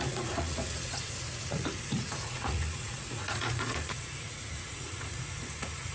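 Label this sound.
tap water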